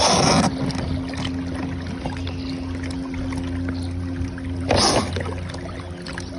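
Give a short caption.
Battery-powered Bixby kayak motor running with a steady hum at full throttle, pushing a fishing kayak upriver. Three brief whooshing bursts break in.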